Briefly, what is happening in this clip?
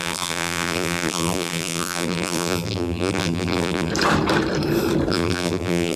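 Close-miked chewing of crunchy tacos, with crisp crunches and bites scattered throughout.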